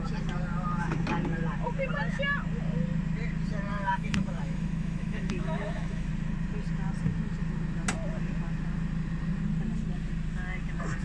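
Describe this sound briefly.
Steady low engine and road rumble heard from inside a moving passenger vehicle, with faint, indistinct voices over it.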